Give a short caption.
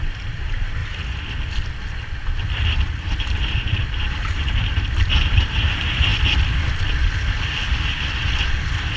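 Rushing river water with wind buffeting the microphone.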